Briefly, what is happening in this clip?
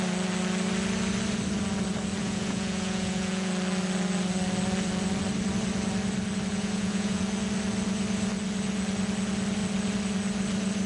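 A DIY multirotor drone's electric motors run with a steady hum, picked up by its onboard camera.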